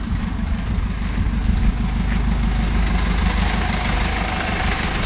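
Mercedes Sprinter van driving along a road towing a boat trailer, heard from outside the vehicle: a steady engine rumble mixed with tyre and wind noise.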